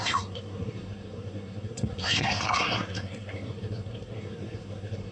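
Water poured from a drinking glass into a stainless steel pot, faint splashing. Two light clicks come about two seconds in, followed by a second short splash.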